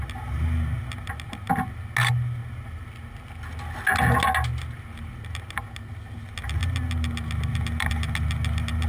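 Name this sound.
pickup truck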